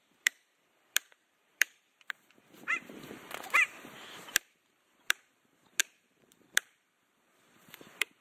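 Plastic felling wedges being driven into the back cut of a large tree with a hammer: about a dozen sharp, dry strikes, a little under a second apart, with a break around the middle filled by a short noisy stretch with a couple of brief squeaky sounds. The hammering drives the wedges in to lift the tree and tip it toward its fall.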